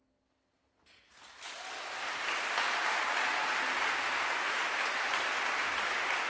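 A faint last string note dies away, then an audience bursts into applause about a second in, swelling quickly and holding steady.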